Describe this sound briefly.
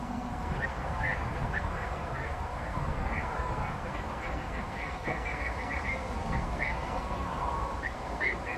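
European bee-eaters calling.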